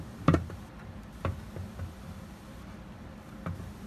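Clear plastic vacuum desiccator lid being seated on its base: a sharp plastic knock at the start and a louder one about half a second in, then a few lighter clicks.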